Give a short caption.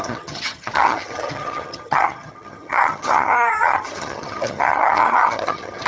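A puppy barking and yapping in play, with sharp knocks and clatters from a dish being pushed and dropped on a wooden floor.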